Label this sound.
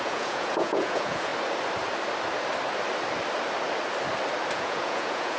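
spoon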